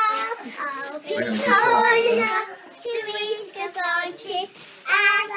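Young girls singing in high voices, holding several long notes.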